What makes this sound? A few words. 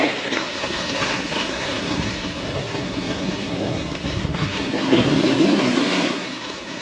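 skiing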